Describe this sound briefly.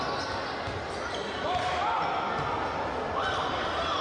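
Live court sound of a basketball game in a large hall: the ball bouncing on the hardwood, shoes squeaking and players' voices calling out.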